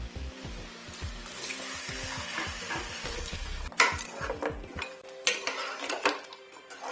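Beef, tripe and cow skin sizzling in a hot pot just after a little water has gone in. From about four seconds in, a metal spoon stirs the meat, scraping and clinking against the pot.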